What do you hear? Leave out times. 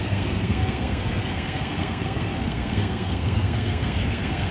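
Express train coaches rolling past a platform: a steady low rumble of wheels on the rails.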